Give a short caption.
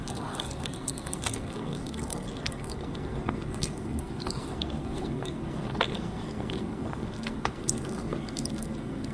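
Close-miked chewing of a crunchy candy, with scattered sharp crunches and wet mouth clicks.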